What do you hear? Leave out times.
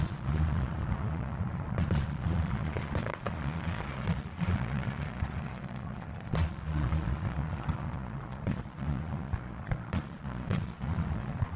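Aerial firework shells bursting in quick succession.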